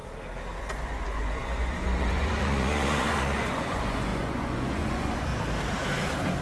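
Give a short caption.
A road vehicle passing close by.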